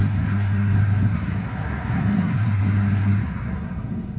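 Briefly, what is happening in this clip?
Metal lathe running while a twist drill bores lengthwise into a solid steel rod: a steady low motor hum under the hiss of cutting.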